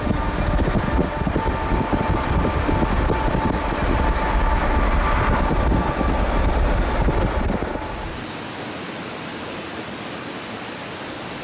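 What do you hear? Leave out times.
A freight train's locomotive running alongside, heard from a vehicle pacing it, with heavy wind rumble and a few steady engine tones.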